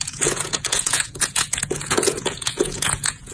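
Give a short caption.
Thin, dry soap plates being bent and snapped by hand.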